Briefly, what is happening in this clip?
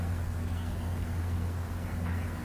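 A steady low hum, with faint short bird chirps now and then.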